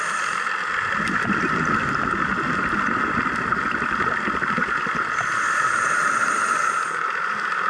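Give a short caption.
Scuba diver breathing through a regulator underwater.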